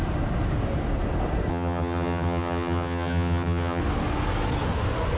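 City traffic on a cobbled square: an open-top double-decker tour bus drives past close by with its engine running, motor scooters among the traffic. The noise grows brighter past the middle as the bus goes by.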